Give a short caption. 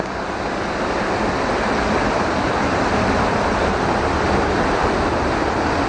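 Small jungle stream cascades rushing over rocks close by: a steady, full rush of falling and tumbling water.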